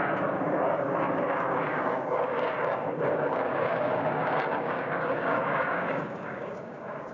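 Loud jet noise of an F-16 fighter flying overhead. It holds steady for about six seconds, then fades over the last three as the jet flies off.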